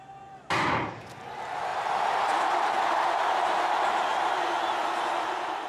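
A starter's gun fires once about half a second in, sending sprinters off the blocks. A large stadium crowd's cheering then swells and holds loud.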